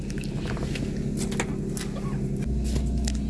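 A car's engine idles with a steady low hum while a reflective bubble-foil windshield sunshade is handled and folded, giving scattered crinkles and crackles. A deeper rumble comes in about two and a half seconds in.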